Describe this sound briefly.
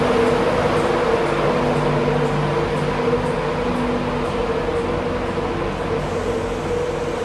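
Class 91 electric locomotive moving away under the overhead wires: a steady electric hum with several held whining tones over running noise, slowly fading as it draws off.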